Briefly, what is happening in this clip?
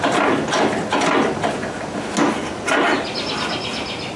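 Blade-height crank of a WEN 3720 table saw being turned in small moves.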